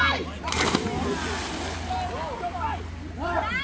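A person jumping into a river swimming hole, with one short splash about half a second in, among several people's voices calling out.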